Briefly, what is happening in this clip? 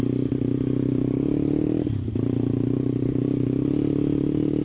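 Pit bike engine running under way, recorded on board while riding, with the engine note dipping briefly several times as the throttle is eased.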